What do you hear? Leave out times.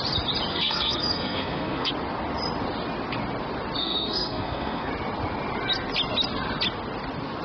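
Small songbirds chirping and calling in short, scattered notes over a steady background hiss.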